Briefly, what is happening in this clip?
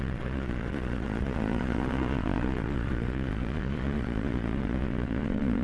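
KTM RC 390's single-cylinder engine running steadily while cruising, with wind and road noise.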